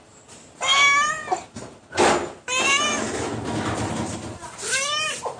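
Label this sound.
cat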